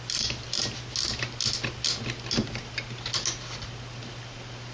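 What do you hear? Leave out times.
Small sharp clicks of hand tools and metal parts being worked on an RC truck's front steering knuckles.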